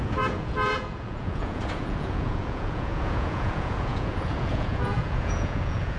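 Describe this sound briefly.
Steady road traffic rumble.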